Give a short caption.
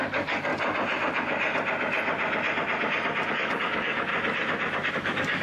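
Garden-railway model steam locomotive setting off.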